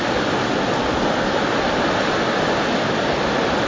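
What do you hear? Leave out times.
Steady rushing of river water, an even noise that does not change.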